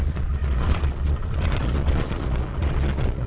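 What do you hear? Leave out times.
Wind buffeting the microphone of a camera on a mountain bike's handlebars during a fast descent over grass and dirt: a steady low rumble, broken by frequent short rattles and knocks as the bike goes over bumps.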